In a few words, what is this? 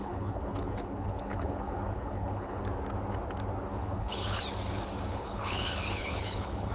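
electric drill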